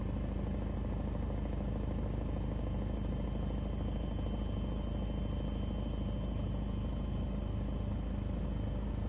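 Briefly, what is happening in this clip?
Firefighting helicopter in flight, heard from on board.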